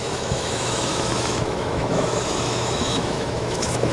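Steel-bodied bench plane (WoodRiver No. 5-1/2) taking two light passes along the edge of a red oak board, against the grain: a shaving hiss lasting about a second and a half, then a second one of about a second. A few light knocks near the end as the plane is lifted back.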